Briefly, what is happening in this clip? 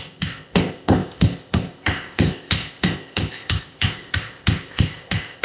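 Rubber mallet pounding lump charcoal wrapped in a cloth T-shirt on a concrete floor, crushing it into small pieces. Three blows.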